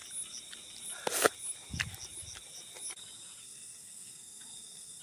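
Night insects chirping in a steady pulsing chorus, with a short loud noise about a second in and dull thumps just after it.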